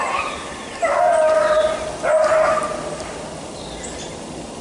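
Beagle baying: three drawn-out bays in the first three seconds, the second and third the loudest.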